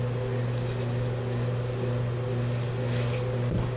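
Steady low hum, a few evenly spaced tones held level throughout, with one short knock near the end.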